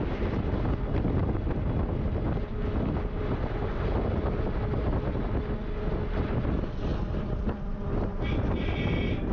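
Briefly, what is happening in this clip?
Wind rushing over the microphone with the engine and road noise of a moving vehicle, steady and loud.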